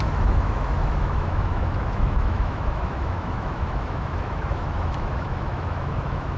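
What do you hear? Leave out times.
Steady rush of flowing stream water, with a constant low rumble beneath it.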